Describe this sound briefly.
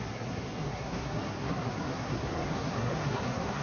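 Ocean surf breaking on a sandy beach: a continuous rushing wash of waves, swelling louder several times as sets break.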